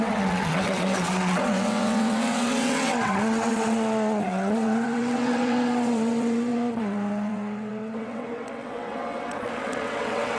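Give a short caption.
Lada VFTS rally car's four-cylinder engine revving hard through a twisty stage. The pitch rises and falls over and over as the driver accelerates, lifts and shifts between bends.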